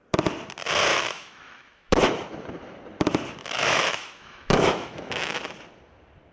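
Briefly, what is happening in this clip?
A 24-shot, 500-gram consumer fireworks cake (Super Fireworks Firestarter) firing shot after shot.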